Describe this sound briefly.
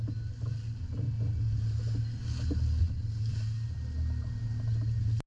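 Small fishing boat's engine running steadily at a constant pitch.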